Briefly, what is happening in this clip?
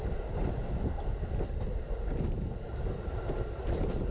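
Norokko sightseeing train running along the track: a steady rumble of wheels on the rails.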